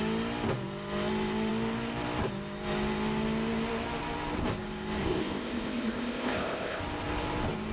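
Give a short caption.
Caterham 420R race car's two-litre Ford Duratec four-cylinder at full racing effort, heard from the open cockpit.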